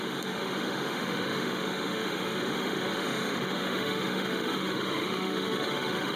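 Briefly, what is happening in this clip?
Water truck's diesel engine running as the truck drives up and passes close by, growing steadily louder, over the hiss of its rear spray bar wetting the dirt.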